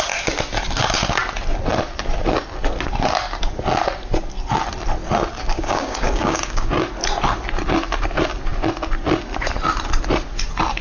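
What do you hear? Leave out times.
Close-up crunching and chewing of ice coated in green powder.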